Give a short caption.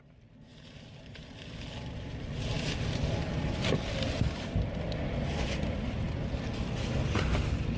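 Plastic grocery bags rustling and bumping as they are lifted from a shopping cart and loaded into a car, with a few short knocks.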